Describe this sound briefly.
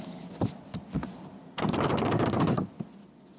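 Close-miked handling of a MacBook Air's paper packaging: the paper documentation sleeve, its card inserts and the sticker sheet rustling, crinkling and sliding against each other, with small taps and scrapes in quick succession.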